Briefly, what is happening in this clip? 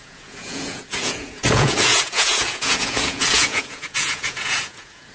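Stainless steel exhaust silencer being handled and set down in its polystyrene packing tray.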